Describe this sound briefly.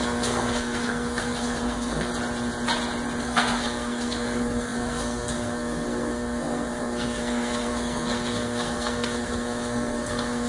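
Steady electrical mains hum with a few soft, brief knocks.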